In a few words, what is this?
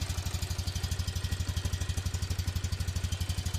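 motorcycle engine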